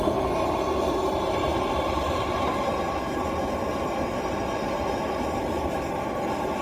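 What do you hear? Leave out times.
Propane weed-burner torch running loud and steady, its flame jet scorching the outside of a pine fence post.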